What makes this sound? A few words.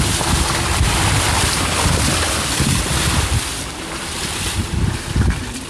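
car splashing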